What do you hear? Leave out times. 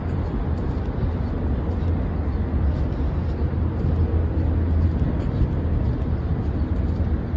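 Steady open-air background noise: a low, fluctuating rumble of wind on the phone's microphone over the wash of distant traffic.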